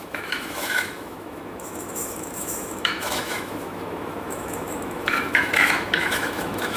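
Light knocks and clinks of a wooden salt pot and its lid being handled over a stainless steel mixing bowl. They come in a few scattered clusters and are busiest about five and a half seconds in.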